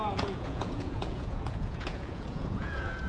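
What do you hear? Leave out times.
Ballfield ambience.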